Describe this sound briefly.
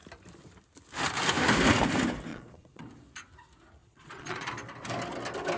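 Concrete blocks being loaded into a metal wheelbarrow.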